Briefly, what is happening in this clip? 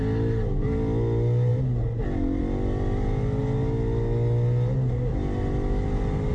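2012 Ford Mustang Boss 302's 5.0-litre V8 accelerating hard, heard from inside the cabin, its pitch climbing in each gear and dropping at each of several upshifts before settling into a steady cruise. It runs smoothly, with no misfire to be heard.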